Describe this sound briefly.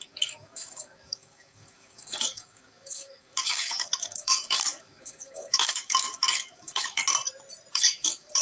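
A metal spoon clinking and scraping against a mixer-grinder jar and a steel bowl as ground radish is scooped out. The clinks come in quick runs.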